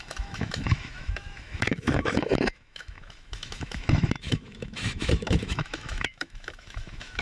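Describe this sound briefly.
Paintball game heard from the player's own camera.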